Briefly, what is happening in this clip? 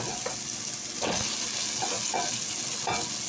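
Onions, tomatoes and spices sizzling steadily in a frying pan, with a wooden spatula knocking against the pan a few times while stirring.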